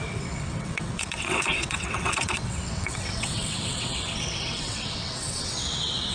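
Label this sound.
birdsong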